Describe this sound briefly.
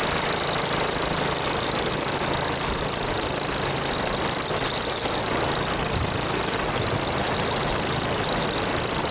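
Boat engine running steadily under way.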